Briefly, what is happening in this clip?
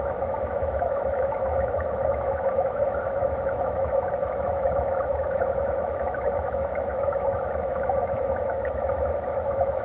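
Stream water flowing past a submerged underwater camera: a steady muffled rushing with faint scattered ticks and crackles.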